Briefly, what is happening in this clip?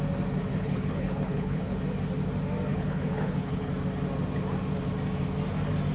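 2009 Audi R8's 4.2-litre V8 idling steadily through an aftermarket GT3 centre-exit exhaust: an even, deep drone with no revs.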